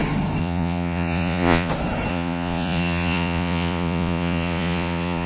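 Heavy truck's diesel engine running steadily at low speed, with a couple of brief clicks.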